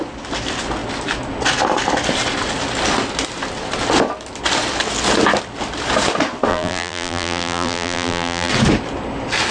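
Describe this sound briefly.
Plastic wrapping crinkling and crackling as it is handled around the weight bench's steel parts and foam rollers in a cardboard box, with irregular rustles and light knocks.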